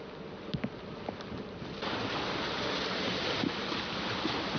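Steady outdoor wind and water noise with a few scattered small knocks; the noise gets suddenly louder and brighter about one and a half seconds in.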